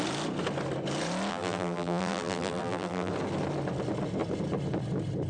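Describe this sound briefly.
Vehicle engine running with no exhaust system, open where the pipes were cut off at the catalytic converters.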